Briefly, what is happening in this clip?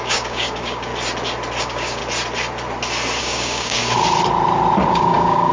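An airbrush being cleaned: faint scratchy rubbing.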